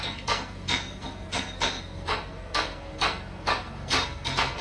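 Rapid, regular hammering, about three sharp strikes a second, over the steady low hum of a forklift engine.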